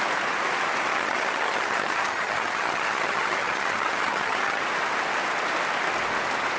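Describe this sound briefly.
Audience applauding, a steady, sustained clapping that holds evenly throughout.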